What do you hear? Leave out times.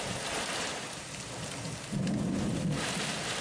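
Heavy thunderstorm rain beating steadily on window glass.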